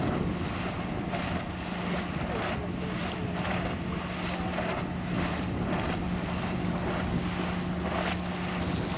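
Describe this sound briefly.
Ferry engines droning steadily as the ship comes in to dock.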